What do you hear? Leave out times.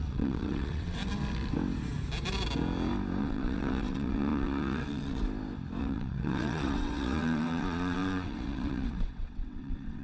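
Motocross dirt bike engine heard close up from the bike itself, revving up and down over and over as the rider opens and closes the throttle through straights and turns.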